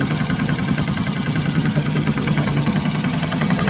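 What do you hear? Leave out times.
Farm tractor engine running steadily as it tows a trailer, with a fast, even beat.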